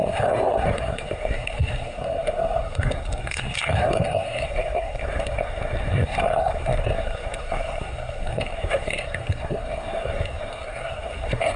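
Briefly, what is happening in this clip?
Muffled water noise around a submerged camera: low rumbling and gurgling with a few sharp knocks.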